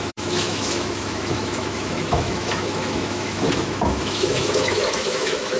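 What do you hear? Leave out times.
Kitchen tap running into a sink as things are washed, with a few knocks and clinks of crockery against the sink.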